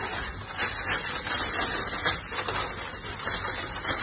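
Plastic poly bag rustling and crinkling unevenly as hair bundles are packed into it.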